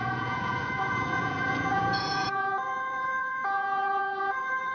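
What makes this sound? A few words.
police siren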